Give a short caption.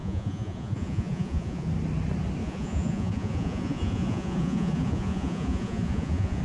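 Heavy city traffic of cars, buses and trucks running past, a steady rumble of engines and tyres.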